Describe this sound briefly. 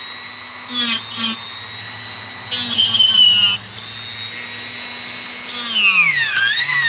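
Dremel rotary tool carving wood.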